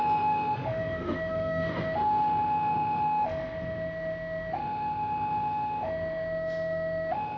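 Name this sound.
level crossing alarm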